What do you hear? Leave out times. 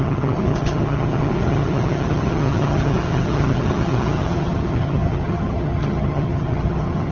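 A Volvo bus's engine and road noise heard from inside the cabin, running steadily as the bus drives along.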